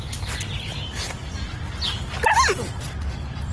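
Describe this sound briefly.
Puppy panting.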